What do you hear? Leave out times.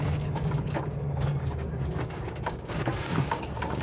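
A 2018 Coachmen Leprechaun motorhome creeping over a rutted dirt road, heard from the driver's seat: the engine runs as a steady low drone while the coach's body and loose contents rattle and click continuously as it rocks through the ruts.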